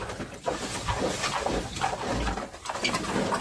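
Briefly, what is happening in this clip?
Vietnamese pot-bellied pigs eating fresh alfalfa: irregular chewing and munching with rustling of the stems, and low grunts now and then.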